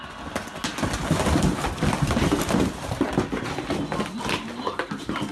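A dog grumbling and growling low in its throat while it roots in and tears at a paper gift bag, with irregular rustling and crinkling of paper. The sound starts up about a second in.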